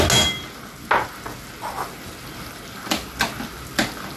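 Metal spoon knocking and scraping against a frying pan as beef with garlic and onions is stirred, over faint sizzling. A quick cluster of knocks comes at the start, then single knocks about a second in and three more near the end.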